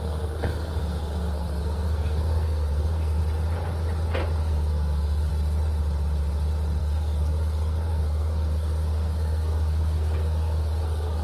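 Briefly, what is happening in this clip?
Diesel engines of a Caterpillar 320 tracked excavator and a dump truck running with a steady low drone.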